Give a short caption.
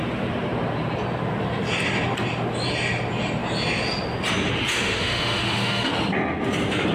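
Steady low drone and rumble of a ferry's engines heard on the enclosed vehicle deck.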